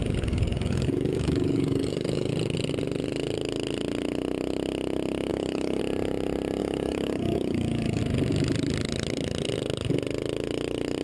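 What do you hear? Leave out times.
A small motorbike engine running hard under load, heard close from the rider's helmet, with its pitch dropping and climbing again several times as the throttle is eased and reopened. Wind noise on the microphone runs under it.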